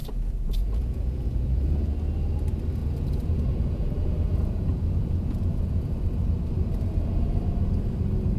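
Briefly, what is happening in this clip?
Car driving slowly along a paved road, heard from inside the cabin as a steady low rumble of engine and tyres.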